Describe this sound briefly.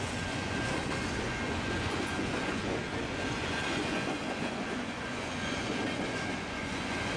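Double-stack intermodal container well cars of a freight train rolling past, a steady rumble and clatter of steel wheels on the rails.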